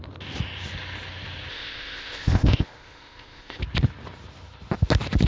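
Cooking broth poured off from a pressure cooker of goat trotters: a steady splashing hiss for about two seconds that ends in a heavy clunk, then a few light clicks and knocks.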